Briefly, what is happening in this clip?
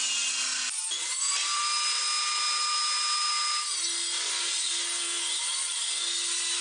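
Table saw running and ripping a long wooden board.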